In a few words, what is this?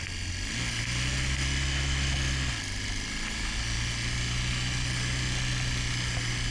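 vehicle engine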